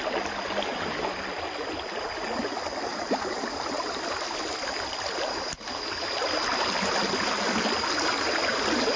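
Creek water flowing in a steady, even rush.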